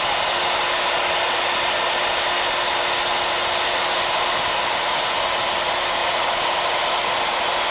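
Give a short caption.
Wood router spindle on a CNC lathe running at high speed while cutting a slot into a wooden post: a steady motor whine over the noise of the cut.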